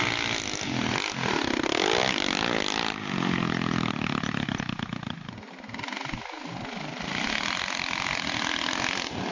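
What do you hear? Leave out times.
Yamaha Raptor 660 quad's single-cylinder four-stroke engine being ridden hard on a dirt track. It revs up and drops off again and again, with several louder surges.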